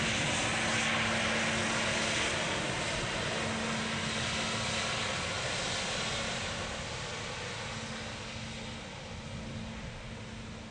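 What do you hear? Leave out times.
Jet airliner engines.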